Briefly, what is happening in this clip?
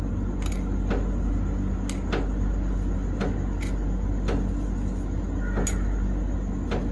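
Steady low hum with a faint high whine, and scattered light clicks at irregular intervals.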